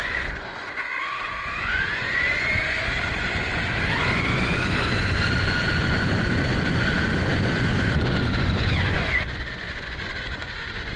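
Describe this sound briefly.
Electric motor and drivetrain of an XTM XT2E RC buggy whining up in pitch in several surges of acceleration, heard from a camera mounted on the buggy, with tyre rumble on tarmac beneath.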